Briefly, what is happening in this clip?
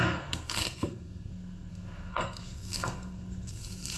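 A chef's knife chopping a red onion on a wooden cutting board: irregular sharp knocks of the blade against the board.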